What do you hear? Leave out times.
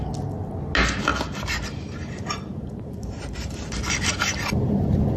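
Knife cutting through raw chicken wings at the joints on a cutting board: quiet scraping strokes, with two sharp knocks of the blade on the board.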